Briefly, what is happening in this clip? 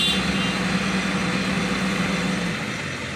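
Diesel engines of a small dump truck and a hydraulic excavator running with a steady hum.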